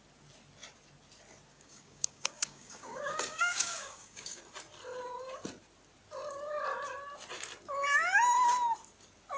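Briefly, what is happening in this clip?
Domestic cat meowing repeatedly, about five drawn-out calls, several rising in pitch, after a few sharp clicks.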